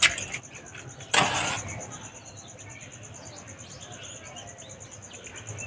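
A match struck on a matchbox: a single click, then a short scratchy strike about a second in. Faint insect trilling carries on behind it.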